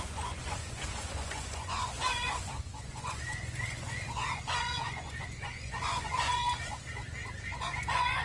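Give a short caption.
Chickens clucking.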